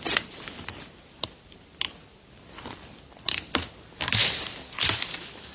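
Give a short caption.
Splintery wood of a rotten stump being torn and pried apart by hand and knife to get at fatwood.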